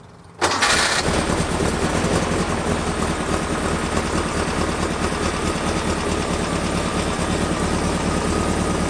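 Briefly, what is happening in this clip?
Air-cooled flat-four engine of a 1967 VW bus, fitted with a new air-conditioning compressor and belt drive, started for the first time since the install: two light knocks early on.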